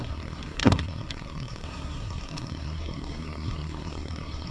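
A just-caught bluegill and tackle being handled aboard a kayak: one sharp knock about a second in, then a few light clicks, over a steady low hum.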